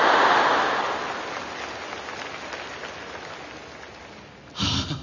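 Large audience applauding. The applause starts at once, peaks within the first second and dies away over about four seconds.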